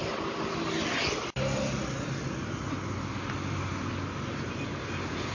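Engine running steadily under wind and road noise while riding along a busy road with motorcycles and cars passing. The sound cuts out for an instant about one and a half seconds in.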